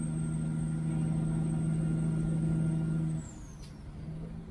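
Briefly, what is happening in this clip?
Kenworth W900 semi truck's diesel engine running steadily at highway speed.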